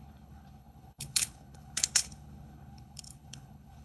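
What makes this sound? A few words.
crab shell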